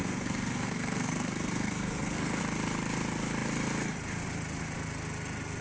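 Small motorcycle engine running steadily on the move, its rapid firing pulse strong for about four and a half seconds before the engine eases off.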